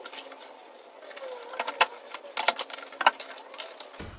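Scattered light clicks and taps of plastic bottles and their caps being handled during refilling, the sharpest between about two and three seconds in.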